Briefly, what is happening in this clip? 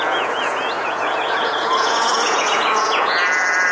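Many birds chirping and calling at once, with overlapping short whistles and trills, over a steady background hiss.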